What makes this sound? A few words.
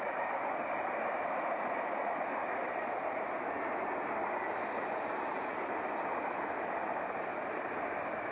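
electric train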